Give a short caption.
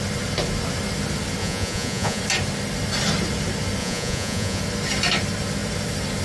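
Steady low hum of a running kitchen appliance, with a few faint clicks and soft crinkles as pastry dough is pulled from a plastic bag and handled.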